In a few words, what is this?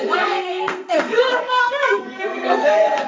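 group of people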